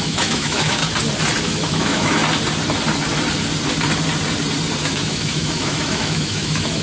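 Plastic snack bag crinkling and rustling as it is opened and shaken out, with puffed potato snack straws spilling onto a plate; a run of small crackles over a steady hiss.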